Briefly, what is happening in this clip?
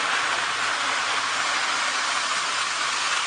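Tin-plate O-scale electric model trains running on metal track: a steady, even rolling noise of wheels and electric motors.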